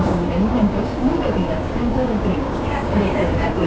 Soundscapes > Urban
Announcement to passengers that consuming food or beverages on the train is not permitted. This is the light urban train system in Guadalajara, México.